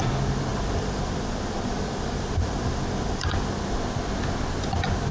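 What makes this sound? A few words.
computer mouse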